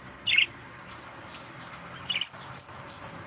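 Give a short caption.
Pet budgerigars chirping in short, sharp calls mixed with quick high clicks.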